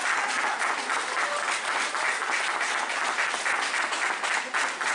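Audience applauding steadily, a dense continuous patter of many hands clapping.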